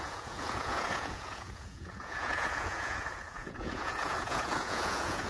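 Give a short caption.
Skis scraping and carving over groomed snow through a run of turns.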